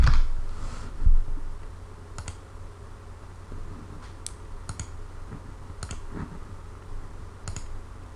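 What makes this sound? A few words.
computer mouse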